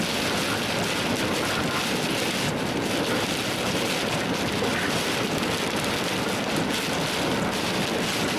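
Heavy rain pelting the roof and windshield of a moving car, heard from inside the cabin, with strong wind: a steady, dense rush with no break.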